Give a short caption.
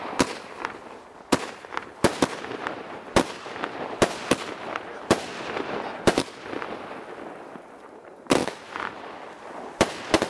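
Total FX Tangled Web 27-shot firework cake firing in quick succession: a string of sharp bangs from the shots launching and bursting, over continuous crackling from the stars.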